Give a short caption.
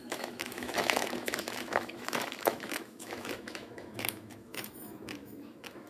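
Plastic rice packets crinkling and rustling as they are handled close to the microphone, in irregular bursts.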